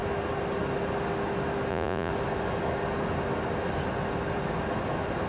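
Steady cockpit noise of a Boeing 737 Classic full flight simulator in a climb: an even rush of simulated engine and air noise with a steady mid-pitched hum running through it.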